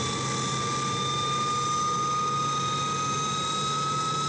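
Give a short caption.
Fokker F27 Friendship's Rolls-Royce Dart turboprop engines running with the propellers turning, a high turbine whine rising slowly and steadily in pitch.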